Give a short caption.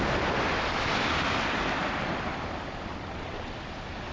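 Ocean surf breaking and washing up a pebble-and-cobble beach.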